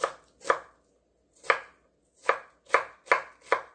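Kitchen knife julienning a cucumber on a wooden cutting board: about eight separate chops as the blade strikes the board, at an uneven pace with a short pause about a second in.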